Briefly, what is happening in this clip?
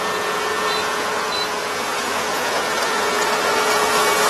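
Four-row combine harvester running under load while cutting lodged rice, its engine and threshing machinery making a loud, steady drone with a constant hum.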